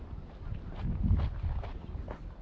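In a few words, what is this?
footsteps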